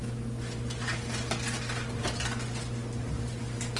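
A few faint, scattered clicks and light handling sounds over a steady low hum.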